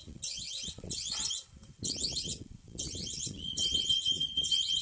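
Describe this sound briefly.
Young birds' begging calls.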